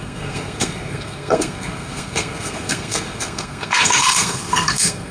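Engine oil dipstick being drawn out of its tube and handled with a paper towel: a few faint clicks, then about a second of scraping and rustling near the end.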